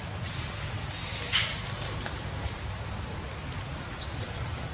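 Birds calling in the surrounding trees: short high chirps, two of them quick rising sweeps, the second the loudest, over a steady low rumble of background noise.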